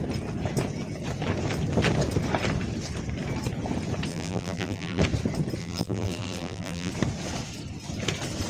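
Strong wind gusts rumbling on the microphone, with many irregular flaps and knocks, typical of tent fabric being shaken by the wind.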